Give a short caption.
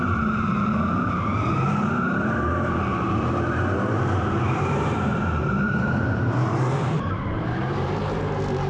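V8-swapped Nissan S13 drift car, its engine revving up and down repeatedly with tyres squealing as it slides.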